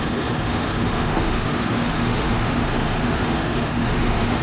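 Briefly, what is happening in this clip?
Steady high-pitched insect trill with short, evenly spaced breaks, over a faint low hum.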